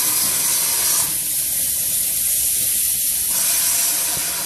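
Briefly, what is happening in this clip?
Steam autotrain, a small tank locomotive with an autocoach, running past.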